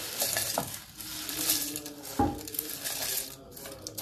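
Dry-roasted curry leaves, lentils and dried red chillies sliding off a steel plate into a steel mixer-grinder jar: dry rustling and scraping, with small clicks of lentils landing on the metal and a single knock about two seconds in.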